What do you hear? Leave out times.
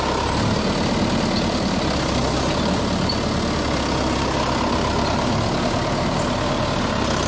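Mahindra Yuvo Tech tractor's diesel engine running steadily as it pulls a loaded trailer through mud.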